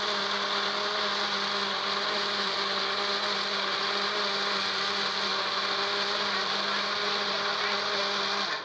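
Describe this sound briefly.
Electric blender motor running steadily, blending cake batter of flour, eggs, milk and oil in its jar.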